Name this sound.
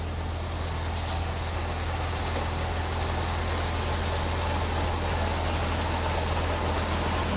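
tractor thresher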